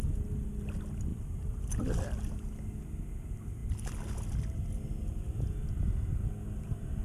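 Strong wind buffeting the microphone, with two brief splashes about one and a half and three and a half seconds in from a big hooked black drum thrashing at the surface. The wind rumble gets louder near the end.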